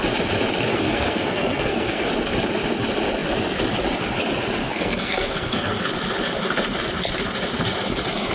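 Steady rush of fast-flowing river water, with a single sharp click about six and a half seconds in.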